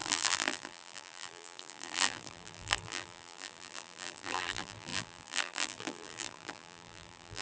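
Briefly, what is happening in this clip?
Thick Marine Tex epoxy putty being stirred together with its hardener using a flux brush on a cardboard backing.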